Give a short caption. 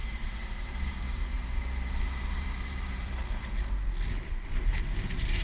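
Street traffic heard from a moving bicycle: a steady low road rumble.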